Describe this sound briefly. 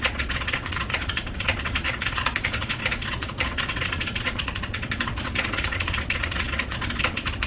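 Steady, fast typing on a custom KBD75 v2 mechanical keyboard: plateless build, lubed Invyr Holy Panda tactile switches and GMK keycaps, giving a dense run of key clacks.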